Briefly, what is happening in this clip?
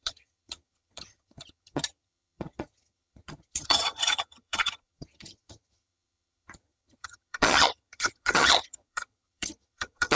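Intermittent clanks, scrapes and rattles of tools and parts being handled, in uneven clusters of short knocks broken by sudden silent gaps.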